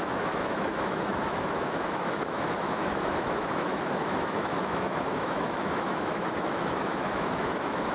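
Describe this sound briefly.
Fast river rapids rushing over rocks, a loud, steady, unbroken wash of whitewater.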